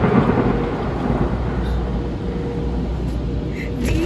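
A steady low rumble heard from inside a car, with a wavering pitched tone rising and falling near the end.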